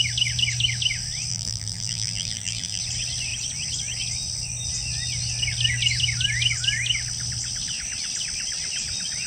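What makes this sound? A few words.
turkey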